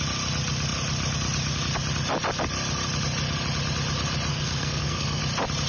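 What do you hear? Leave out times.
Vintage Monet-Goyon moped's small single-cylinder engine running steadily at idle.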